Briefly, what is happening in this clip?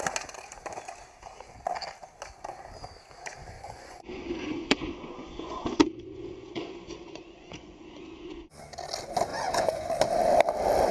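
Skateboard wheels rolling on concrete, broken by many sharp clacks of the board popping and landing as tricks are done on ledges and banks.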